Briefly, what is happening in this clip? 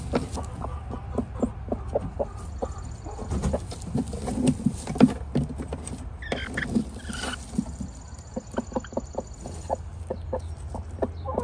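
Hen clucking: a long run of short, low clucks.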